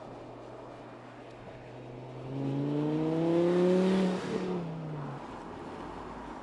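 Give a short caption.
Audi R8 Spyder's V10 engine driving at steady speed, heard in several abruptly cut shots with the engine note changing level and pitch at each cut.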